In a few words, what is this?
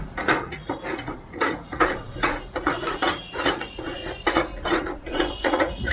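meat grinder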